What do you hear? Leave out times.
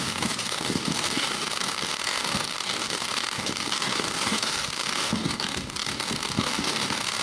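Consumer fireworks going off close by: a continuous crackling hiss, with frequent sharp pops and bangs throughout.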